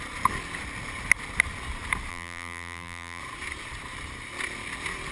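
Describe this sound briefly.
Yamaha enduro motorcycle's engine running under load as it is ridden over a rough dirt trail, heard from a camera mounted on the bike.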